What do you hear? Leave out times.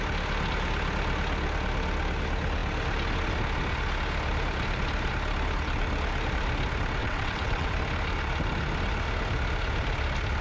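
Massey Ferguson 165's 3.5-litre four-cylinder diesel engine running steadily under load as the tractor pulls a plough.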